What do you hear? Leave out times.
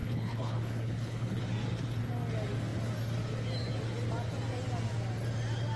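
Steady low hum, with faint voices in the background.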